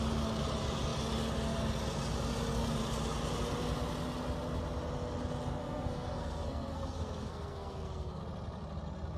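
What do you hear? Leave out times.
Claas self-propelled forage harvester running under load as it cuts and chops silage corn: a loud, steady mechanical drone.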